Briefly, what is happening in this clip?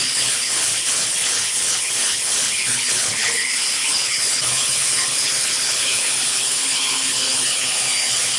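Corded angle grinder cutting through the sheet-steel trunk floor, its motor whine wavering under load. Late on, the cutting stops and the whine falls in pitch as the grinder winds down.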